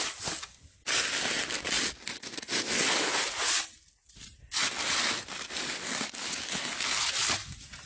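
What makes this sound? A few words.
snow shovel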